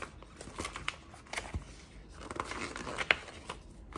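Paper practice sheets and instruction booklets rustling and sliding against each other as they are handled and spread out, in irregular rustles with a sharper crackle about three seconds in.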